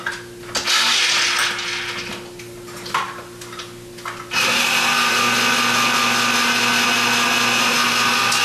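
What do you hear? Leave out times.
Clicks and handling noise as a can is set into a countertop electric can opener.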